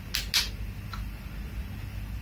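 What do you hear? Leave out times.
Small sharp plastic clicks from the LED torch head of a folding walking cane being handled and worked in the fingers.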